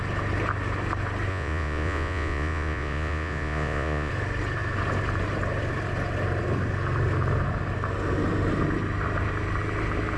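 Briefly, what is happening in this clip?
Honda XL650V Transalp's 650 cc V-twin engine running steadily while riding, with a steady rush of noise over it.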